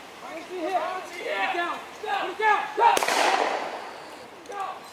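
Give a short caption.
A handful of scattered blank rifle shots from WW2 reenactors' rifles.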